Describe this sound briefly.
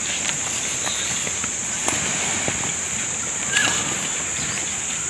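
Insects droning steadily in a high, even hum, with a scatter of short sharp clicks and scrapes.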